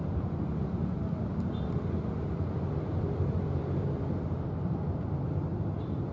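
KRL commuter electric multiple unit (ex-JR 205 series) approaching along the track, a steady low rumble, mixed with wind buffeting the microphone.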